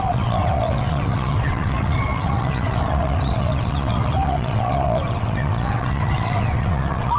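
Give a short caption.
Morning chorus of birds calling in the trees.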